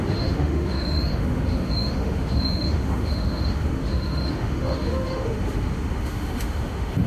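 Steady low rumble inside a Roosevelt Island Tramway aerial cable car cabin in motion. A high-pitched beep repeats about every 0.7 seconds, seven times, over the first five seconds, and a single sharp thump comes near the end.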